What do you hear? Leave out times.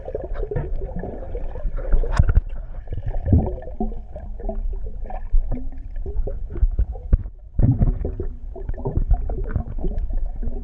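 Water sounds recorded underwater: a steady, muffled low rumble and gurgling of moving water, with many sharp clicks scattered throughout.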